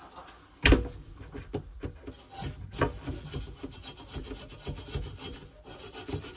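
Copper pipe being scrubbed clean with an abrasive pad to prepare it for a soldered joint: quick, repeated rubbing strokes, with a sharp knock about half a second in.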